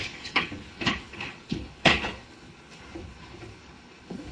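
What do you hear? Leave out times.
A kitchen knife clicking and knocking against a plate as a cucumber is cut and peeled, in scattered sharp clacks.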